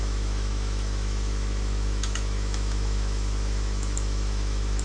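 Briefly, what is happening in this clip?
A few faint, scattered computer keyboard keystrokes and mouse clicks over a steady low electrical hum.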